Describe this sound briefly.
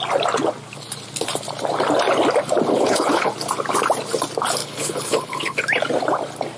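Shallow creek water sloshing and splashing in irregular bursts, as a hand net is worked through the water and streamside weeds during gasa net fishing.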